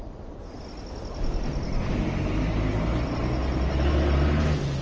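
Diesel bus engine approaching and running, coming in sharply about one and a half seconds in and holding a steady low drone; near the end the engine note falls away and a hiss comes in.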